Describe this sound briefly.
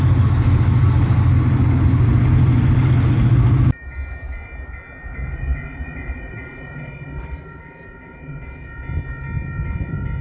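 MBTA diesel commuter locomotive's engine throttling up as it moves its train out.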